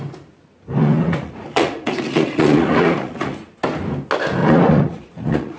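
Plastic body and dust container of a Philips PowerCyclone 5 canister vacuum being turned over and handled on a table: a series of clunks, scrapes and rattles, with a sharp knock at the end.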